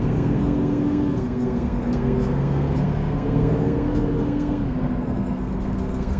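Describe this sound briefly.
Scania K360IB bus's DC13 inline-six diesel engine running under way.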